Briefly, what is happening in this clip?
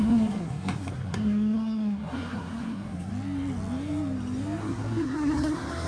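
Suzuki Vitara 1.6's four-cylinder petrol engine revving up and down as the SUV pulls through mud. Its pitch rises and falls over and over.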